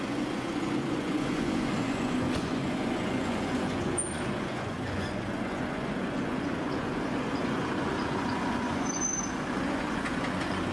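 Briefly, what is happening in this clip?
Engine of a small box truck running close by as it drives slowly away along a paved street.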